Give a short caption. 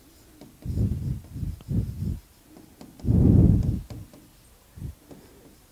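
Chalk writing on a blackboard: a run of short, dull scraping strokes, about half a dozen.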